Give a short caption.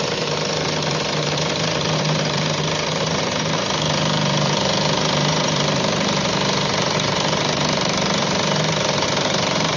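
Pneumatic impact wrench hammering continuously on the pinion nut of a Hino truck rear differential, tightening the nut onto the companion flange.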